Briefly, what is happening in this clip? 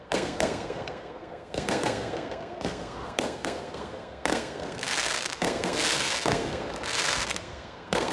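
Aerial firework shells bursting overhead.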